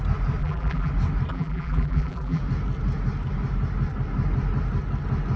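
EMD SD38-2 diesel-electric locomotives running with a steady low engine rumble, their non-turbocharged 16-cylinder 645 engines working.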